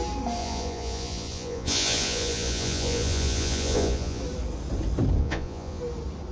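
A stopped electric commuter train's compressed-air system lets out a sudden loud hiss about one and a half seconds in, fading over a couple of seconds, with a sharp click a few seconds later. A few short beeping tones sound at the very start.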